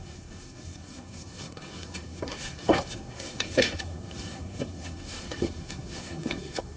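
Wooden knocks and clicks from a hand loom's shuttle and sword stick, with the soft rubbing of fine warp threads as a weaver opens the shed and passes the weft. Two sharper knocks come about three and four seconds in, then lighter taps at irregular intervals.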